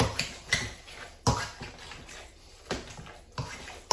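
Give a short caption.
Potato masher working soft cooked sweet potatoes in a bowl.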